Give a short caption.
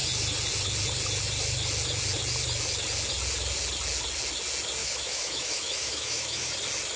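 Insects trilling in a dense, high-pitched chorus over a low rumble.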